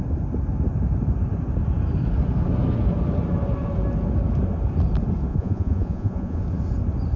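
Steady low rumble of a car driving on a snow-covered highway: road and wind noise heard from inside the cabin.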